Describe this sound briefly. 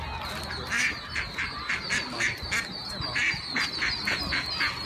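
A mother duck and her ducklings calling.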